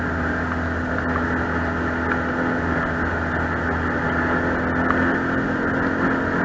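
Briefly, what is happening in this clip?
ATV engine running under way.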